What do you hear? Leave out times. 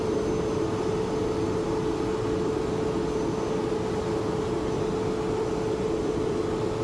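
Mahindra Blazo BS4 truck's diesel engine running at held high revs with a steady high whine.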